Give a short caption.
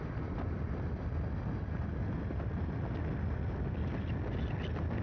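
Wind buffeting the microphone over the steady engine and road noise of a two-wheeler riding at speed on a highway.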